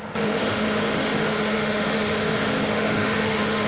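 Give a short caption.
Wheeled excavator diesel engines running, with people talking in the background.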